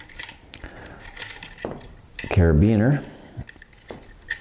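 Small metallic clicks and clinks: a carabiner and stainless steel cable fittings being handled and clipped together by hand.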